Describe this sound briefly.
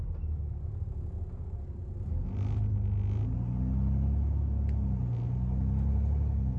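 Alexander Dennis Trident/Enviro400 bus's diesel engine pulling under load, heard from inside the upper deck.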